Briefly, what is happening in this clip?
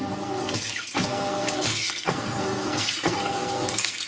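Haier top-load washer agitating a towel load in its wash cycle.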